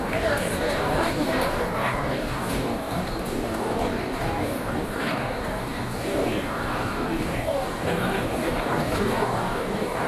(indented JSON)
{
  "title": "National Taiwan University Hospital - Hospital",
  "date": "2012-10-09 16:06:00",
  "latitude": "25.04",
  "longitude": "121.52",
  "altitude": "33",
  "timezone": "Asia/Taipei"
}